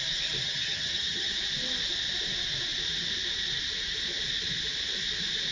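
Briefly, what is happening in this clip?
Steady insect chorus, a continuous high-pitched drone.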